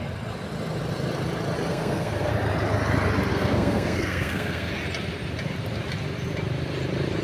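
Low engine rumble of road traffic, swelling as a vehicle passes about two and a half to three and a half seconds in, then easing off and rising again near the end.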